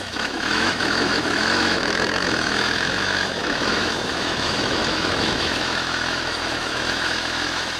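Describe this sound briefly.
Suzuki LT-Z400 quad's single-cylinder four-stroke engine under way on a dirt track, revving up and easing off as the rider rides the lap.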